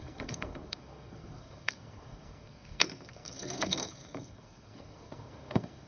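Needle-nose pliers and a crankbait's treble hooks clicking and rattling against each other while being worked out of a largemouth bass's mouth. Scattered single clicks, with a short rattling run about three and a half seconds in.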